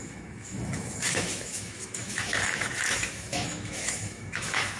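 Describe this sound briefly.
Small plastic bottles and their screw caps being handled.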